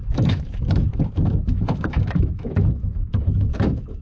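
Irregular knocks and thunks on a small aluminium boat's hull, over a low rumble of wind on the microphone.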